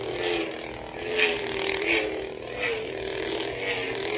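Darth Vader Force FX Black Series lightsaber humming from its built-in speaker, with several brief swelling swing sounds as the blade is waved about.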